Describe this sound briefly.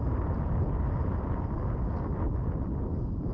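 Wind buffeting an action camera's microphone as the skier runs downhill, with the skis scraping over groomed snow; a steady, loud rumble.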